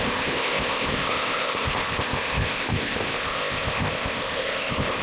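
Steady rushing hiss of a waterfall, with faint footsteps on steps and a brief high 'hoo' from a voice right at the start.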